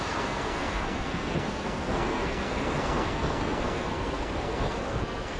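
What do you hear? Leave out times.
Sea waves washing and breaking against the rocks in a steady surf, with wind buffeting the microphone.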